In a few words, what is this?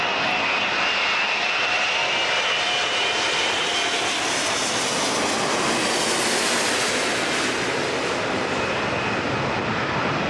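jet airliner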